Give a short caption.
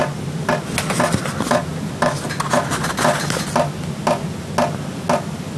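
Water dripping from a leaking kitchen tap.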